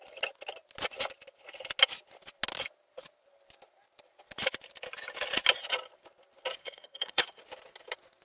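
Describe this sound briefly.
Steel bicycle spokes clicking and rattling against each other, the hub flange and the rim as a wheel is laced by hand, with spoke nipples being fitted; the clicks are light, irregular and come in short clusters.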